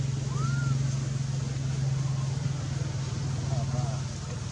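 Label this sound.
engine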